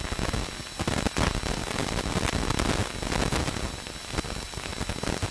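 Hiss and crackle of an old film soundtrack, with a few faint steady high tones running through it.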